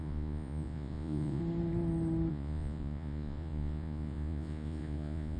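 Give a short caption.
Steady traffic and rain noise in a wet car park.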